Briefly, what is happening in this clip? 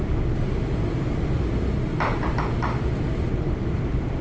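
Chalk tapping and striking on a blackboard as short strokes are drawn: one tap.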